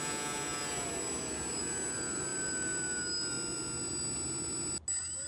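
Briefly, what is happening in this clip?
Homemade jet engine's whine falling in pitch as it slows down.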